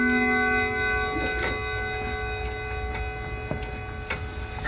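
Howard Miller regulator wall clock chiming. A last chime note struck at the start rings on and slowly fades, set off by the minute hand being turned round by hand. The clock ticks steadily underneath.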